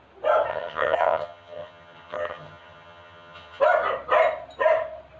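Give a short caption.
A dog barking repeatedly in short volleys of two or three barks, with pauses between.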